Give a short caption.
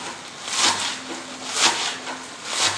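Kitchen knife chopping through a bunch of green onion stalks onto a wooden cutting board.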